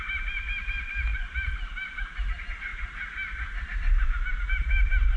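Laughing kookaburras calling in a rolling chorus of rapid, repeated notes. Near the end a single sharp splash: the black bream being dropped back into the water.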